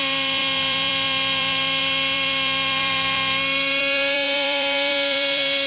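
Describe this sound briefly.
Brushless drone motor on a test stand spinning a propeller with a 3D-printed guard ring, giving a steady whine with many overtones.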